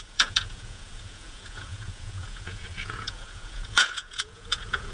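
A few sharp clicks and knocks, with one loud, sharp crack about four seconds in, over a low outdoor rumble.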